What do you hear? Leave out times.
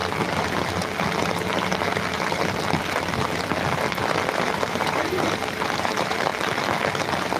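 Steady rain falling, an even, dense hiss of drops.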